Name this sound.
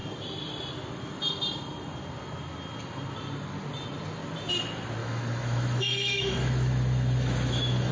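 traffic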